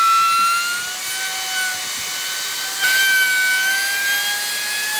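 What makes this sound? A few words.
power tool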